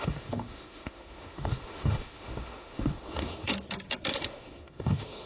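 Handling noise: scattered soft knocks and thumps, with a quick run of sharp clicks about halfway through.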